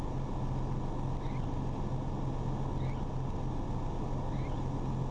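A 1992 Saulsbury Simon/Duplex fire engine's engine running at a steady idle, heard from inside the cab as a constant low hum. A faint short high chirp repeats about every second and a half.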